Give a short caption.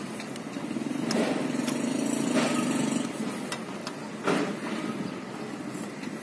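A road vehicle's engine running nearby.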